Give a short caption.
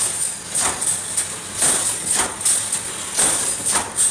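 Wire mesh welding machine running.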